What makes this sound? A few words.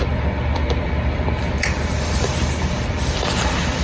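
mouth clicks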